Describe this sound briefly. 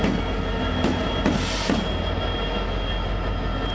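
Loaded coal train going by close: BNSF diesel locomotives rumble steadily while the wheels knock and clank over the rails, with a thin steady wheel squeal.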